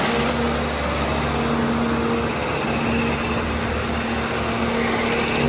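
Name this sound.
tractor engine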